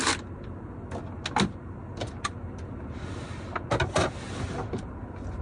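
Dishes and utensils being handled and set down on a small counter: a few sharp clicks and knocks, the loudest about one and a half seconds in and two more near four seconds, with brief rustling between.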